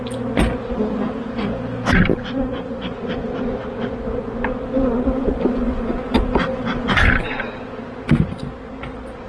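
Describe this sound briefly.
Honeybees buzzing in a steady hum around a hive entrance during a robbing frenzy. Over the hum come irregular scrapes and knocks.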